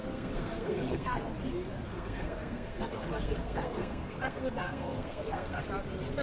Altstadt Grossbasel, Basel, Schweiz - evening walk towards Kleinbasel
H4n Zoom, walk through old city over Wettsteinbrücke and then left
Basel, Switzerland